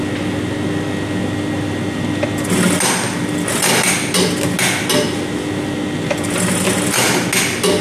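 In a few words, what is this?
sewing machine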